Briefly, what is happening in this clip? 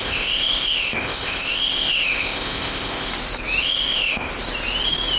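White-eared monarch calling.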